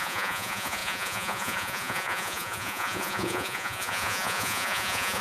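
Thin potato slices frying in hot sesame oil in a pan: a faint, steady sizzle with light crackling.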